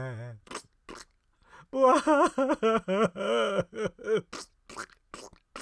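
A voice acting out exaggerated crying, with long wavering wails ('waaaa', 'bwa-hwa-hwaaw-waaaa'). The first wail trails off just after the start, a louder sobbing run of wails follows about two seconds in, and then a string of short clicks.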